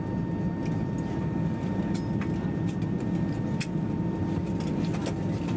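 Cabin noise of an Airbus A320 taxiing after landing: the engines' steady low idle rumble heard through the fuselage, with a faint steady high whine and scattered light clicks and rattles in the cabin.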